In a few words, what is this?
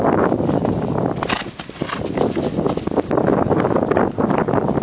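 horse hooves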